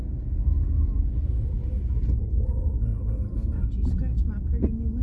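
Steady low rumble of a car driving, heard from inside the cabin. About four and a half seconds in there is a sharp click and the windshield wipers start a sweep.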